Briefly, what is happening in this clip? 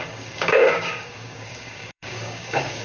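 Tomatoes and spices sizzling faintly in an aluminium pot.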